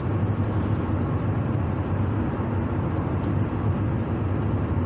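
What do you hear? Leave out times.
Steady road and engine noise inside a car's cabin while it is being driven: a constant, even rumble with no breaks.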